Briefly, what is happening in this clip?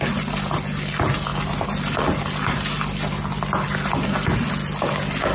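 Raw ground-meat mixture being stirred in a stainless steel bowl: wet squelching with many small irregular clicks and scrapes from the utensil against the bowl, over a steady low hum.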